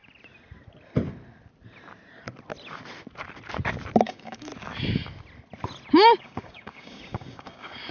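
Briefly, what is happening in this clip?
Rustling and clicks of a phone being handled and carried in the mouth.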